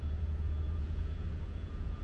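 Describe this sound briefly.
City street traffic: a steady low rumble of passing road vehicles.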